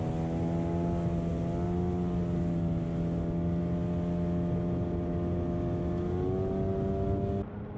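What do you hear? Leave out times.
Boat outboard motor coming in suddenly, revving up quickly in pitch and settling into steady running under way.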